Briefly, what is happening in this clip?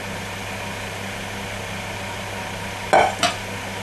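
A silicone spatula scrapes meringue out of a stainless-steel mixing bowl into a steel bowl of cheese batter, with a scattering of light taps against the bowls.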